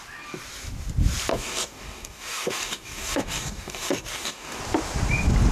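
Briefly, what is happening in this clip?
Large cleaver-style kitchen knife slicing cucumber on a wooden cutting board: single sharp knocks of the blade hitting the board, about eight, at an uneven pace.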